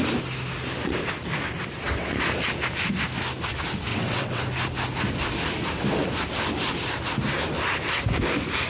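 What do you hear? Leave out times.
A work-gloved hand scratching a kunekune pig's coarse, bristly coat in repeated rubbing strokes, with a few short low pig grunts now and then.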